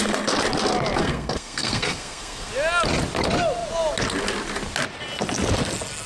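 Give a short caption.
BMX bikes riding and landing on skatepark ramps: a run of sharp knocks and rattles.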